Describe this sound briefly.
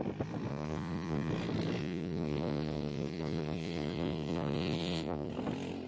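A quad bike's engine revving hard as it climbs a sand dune.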